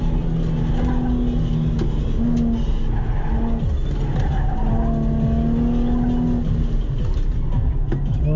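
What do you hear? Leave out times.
Nissan 350Z's V6 engine heard from inside the cabin while driven hard, its pitch climbing under acceleration and dropping off again, over and over, over road and wind noise.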